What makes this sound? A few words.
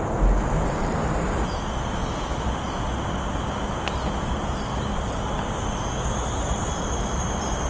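insects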